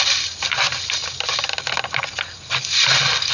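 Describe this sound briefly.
Scraping, rustling and knocking as hands, feet and clothing move over rough cave rock during a climb, mixed with rustle from the handheld camera.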